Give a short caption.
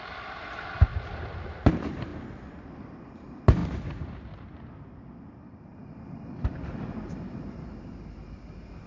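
Fireworks going off: about a dozen sharp bangs at uneven intervals, two of them in quick succession, each trailing off in a low rumbling echo.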